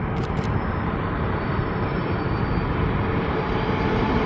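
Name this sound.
airplane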